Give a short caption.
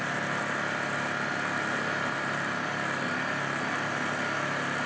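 ATV engines running steadily at riding speed, the engine note shifting a little now and then.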